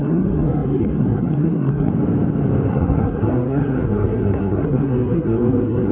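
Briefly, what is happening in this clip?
Suzuki GSX-R 750 SRAD inline-four engine heard on board while riding, its pitch rising and falling with the throttle, under heavy wind rush over the microphone.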